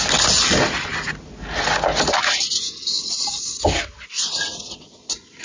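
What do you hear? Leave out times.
Pages of a large picture book being turned and handled: paper rustling, rubbing and scraping.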